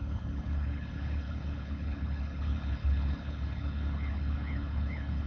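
Portable generator and the bee vacuum it powers running steadily, a low drone with a faint steady whine, while bumble bees are vacuumed out of a ground nest for relocation. Four short high chirps sound over it in the second half.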